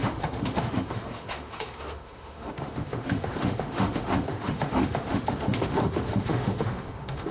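A knife sawing back and forth through the cracked, perished rubber bush on a classic Mini's lower suspension arm held in a bench vice: a quick, uneven run of scraping, knocking strokes.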